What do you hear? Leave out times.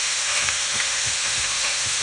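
Pork belly strips sizzling in hot oil in a nonstick grill pan.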